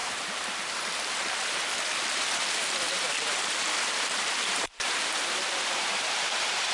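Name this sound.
river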